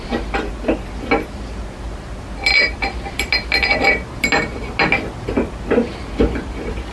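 Irregular small metallic clicks and ticks of an Allen key and steel socket-head cap screws against an aluminium gantry side plate as the screws are turned in by hand, with a sharper click about two and a half seconds in.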